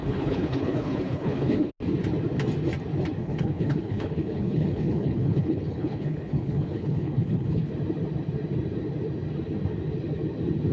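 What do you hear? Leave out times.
Express passenger train running along the track, heard from inside the coach.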